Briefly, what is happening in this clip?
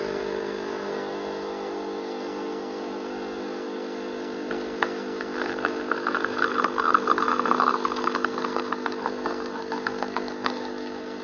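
De'Longhi Magnifica bean-to-cup machine brewing two coffees: its pump runs with a steady hum.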